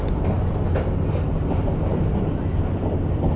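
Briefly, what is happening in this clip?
Passenger train running on the rails, heard from aboard a carriage: a steady loud rumble of wheels and carriages.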